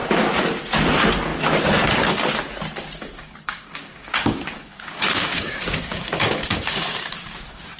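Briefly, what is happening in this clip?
Loose old paper sheets rustling and crinkling as they are handled and shuffled, with scattered knocks and clatters of things being picked up, including a tape reel and its box. The sounds come in irregular spurts with quiet gaps between them.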